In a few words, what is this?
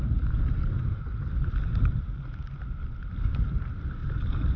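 kayak paddling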